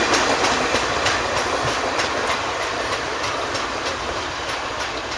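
Heritage passenger train's railcars passing at speed, wheels clicking over the rail joints over a steady rushing rumble. The clicks thin out and the sound grows fainter as the end of the train passes and moves away.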